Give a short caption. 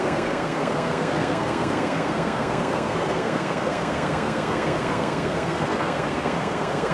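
Shallow rocky stream rushing over stones in small cascades, a steady, even flow of water that does not change.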